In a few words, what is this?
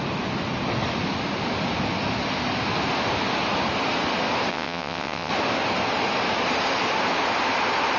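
train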